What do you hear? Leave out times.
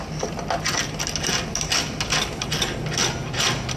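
Stubby antenna being screwed by hand into its brass lock nut through the top of a metal vending machine cabinet: a run of irregular light clicks and scrapes as the threads and base turn against the metal.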